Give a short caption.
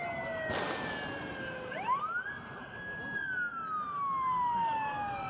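Police siren wailing.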